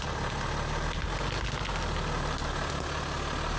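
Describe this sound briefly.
Jeep Wrangler JL's diesel engine running steadily at crawling speed while the Jeep creeps over forest deadfall, with sharp cracks of twigs and branches snapping and scraping under the tyres and along the body now and then.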